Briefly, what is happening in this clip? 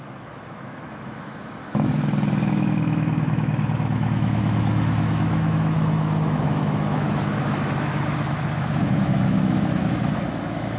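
A convoy of big-rig diesel trucks, led by a long-nose Peterbilt with tall exhaust stacks, drives past with engines running loud. The engine note steps up and down several times as the trucks pull and shift.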